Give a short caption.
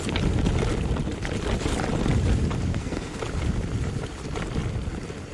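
Mountain bike riding downhill over stones and dirt: steady tyre rolling noise with frequent clicks and rattles from the bike, and wind buffeting the microphone.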